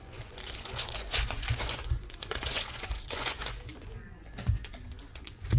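Plastic wrapper of a trading-card pack being torn open and crinkled by hand: a run of crackling rustles and rips, with a low thump near the end.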